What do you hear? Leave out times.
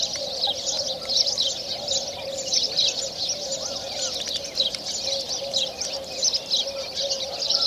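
A dense chorus of many small birds chirping continuously, thick and unbroken, over a steady hum.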